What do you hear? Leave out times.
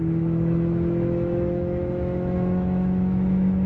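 Full-bolt-on 2018 Honda Accord's 1.5-litre turbocharged four-cylinder, heard from inside the cabin, accelerating hard through the gears of its six-speed manual. The engine note climbs steadily in each gear and breaks off at about five gear changes, climbing more slowly in the higher gears.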